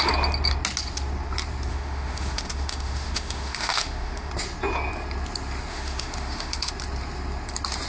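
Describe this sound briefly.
A Valtra 8550 tractor's engine runs with a low, steady drone while the timber crane's grapple gathers branches. Irregular cracks and snaps of twigs and branches breaking sound over it.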